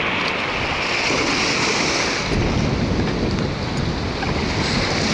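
Small waves washing up on a sandy beach, the hiss of the surf swelling twice. Wind rumbles on the microphone from about halfway.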